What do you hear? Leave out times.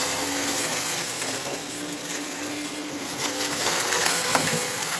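Hoover WindTunnel XL Pet upright vacuum cleaner running steadily on carpet while sucking up scattered confetti-like debris, with irregular crackling and rattling as the pieces are pulled up into the machine.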